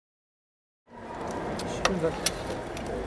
mannheim main station, hall
recorded june 29th, 2008.
part 1 of recording.
project: "hasenbrot - a private sound diary"